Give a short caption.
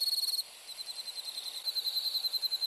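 Crickets chirping in a summer evening field.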